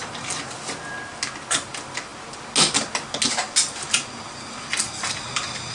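Scattered small plastic clicks and taps as hands fit parts and cables into a Lenovo B50-80 laptop's base, with one sharper click about three seconds in.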